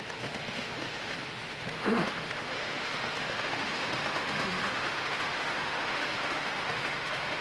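HO-scale model train, an EF64 electric locomotive hauling Salon Express coaches, rolling past on layout track: a steady running rattle of wheels on rail that grows a little louder as the coaches pass. A short, loud, voice-like sound cuts in about two seconds in.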